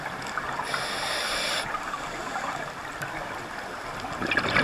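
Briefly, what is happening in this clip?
Underwater breathing of a scuba diver through a regulator.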